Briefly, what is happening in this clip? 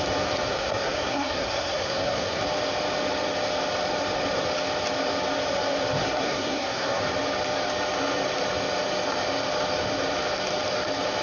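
Steady background hiss with a faint, even hum tone, broken by a few faint clicks as plastic gear motors and acrylic brackets are handled on the chassis.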